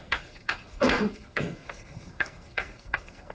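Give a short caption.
Chalk tapping and scratching on a blackboard as words are written: a quick, irregular series of sharp taps.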